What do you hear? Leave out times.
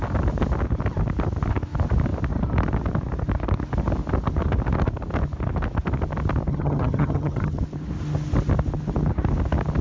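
Wind buffeting the microphone of a motor boat under way at speed, over the steady hum of its engine and the rush of water along the hull.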